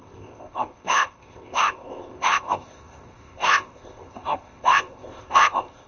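French bulldog barking, about ten short barks starting about half a second in, some in quick pairs.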